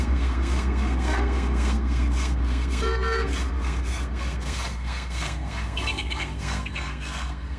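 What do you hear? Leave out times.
Hand saw cutting down through a softwood board in a steady rhythm of push-and-pull strokes.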